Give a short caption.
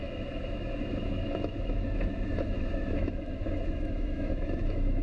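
ATV engine running steadily while riding over a rough dirt trail, its pitch wavering a little with the throttle. Occasional knocks come from the machine jolting over bumps.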